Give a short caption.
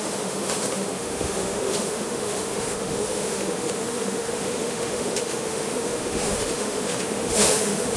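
Honeybees buzzing steadily at an open hive.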